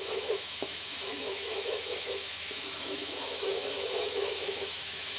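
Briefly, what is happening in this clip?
Ground raw onion paste and ginger frying in hot oil in a non-stick pot, a steady sizzle and hiss, with a wooden spoon stirring through it.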